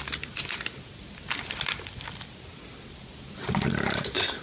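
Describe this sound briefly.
Wax-paper wrappers of 1985 Garbage Pail Kids trading card packs crinkling and rustling as the packs are handled and stacked, with many short clicks and taps.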